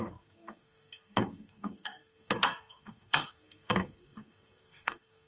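Banana fritters frying in hot oil in a frying pan: a steady sizzle broken by about ten sharp, irregular pops and clicks.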